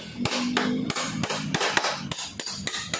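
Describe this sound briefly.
Hammer blows on the steel body of an old scooter.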